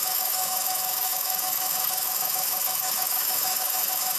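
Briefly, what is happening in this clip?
Home-movie film projector running: an even mechanical hum with a few steady high tones, unchanging throughout.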